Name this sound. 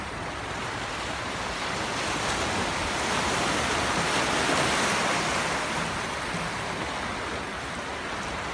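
ocean waves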